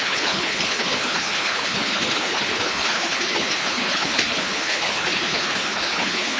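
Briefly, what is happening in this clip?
Heavy rain falling steadily: an even, unbroken hiss with no thunder and no single sounds standing out.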